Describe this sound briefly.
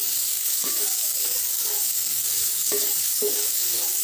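Wooden spatula stirring and scraping a mung dal and spice filling frying in a non-stick kadai: a steady sizzle of the frying mixture, with scattered knocks of the spatula against the pan.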